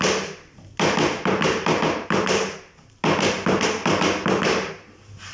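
Heeled folkloric dance shoes stamping flat-footed strikes (plantas) on a plywood dance board for Mexican zapateado. The strikes come in quick runs of five or six, with a short pause between runs, about every two seconds.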